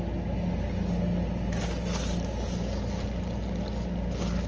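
A man eating a burger: chewing with brief paper-wrapper rustles about two seconds in and again near the end, over a steady low hum.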